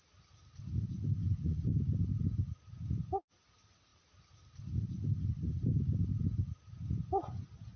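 Steady high-pitched drone of insects, with two spells of low, irregular rumbling, each lasting two to three seconds. The sound cuts out for an instant about three seconds in.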